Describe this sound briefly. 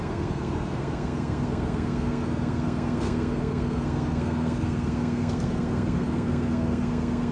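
Running noise inside a Goninan-built Tangara electric train in motion: a steady hum from the traction equipment and wheels on the rails.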